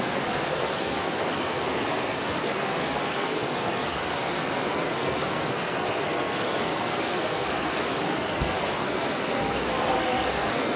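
River water flowing steadily through the cave, an even rushing hiss with no breaks.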